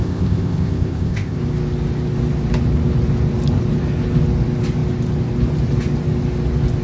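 Steady rain during a night thunderstorm, with scattered sharp drips about once a second over a low, steady hum.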